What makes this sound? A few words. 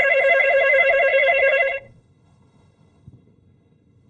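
telephone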